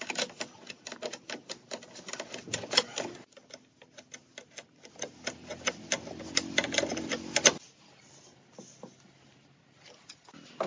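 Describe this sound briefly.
DCA pneumatic brad nailer driving nails into a pine chair frame.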